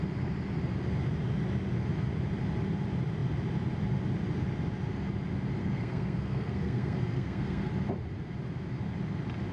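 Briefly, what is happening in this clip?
Boeing 787 Dreamliner's Rolls-Royce Trent 1000 engines at takeoff power, heard inside the cabin over the wing: a steady, deep noise through the lift-off and initial climb.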